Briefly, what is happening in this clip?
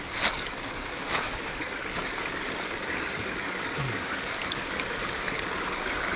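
Creek water running and trickling over rocks in a steady rush.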